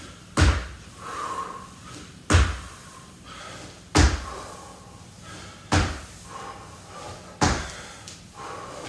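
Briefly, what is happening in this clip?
Squat jumps.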